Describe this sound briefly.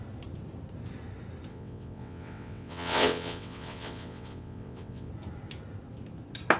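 Plastic packaging being handled and crinkled around a wooden ukulele kit body, with a few light clicks and taps of small parts.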